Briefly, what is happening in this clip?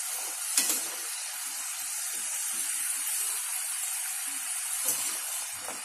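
Shakkar pare pieces deep-frying in hot oil in a metal kadhai: a steady sizzle.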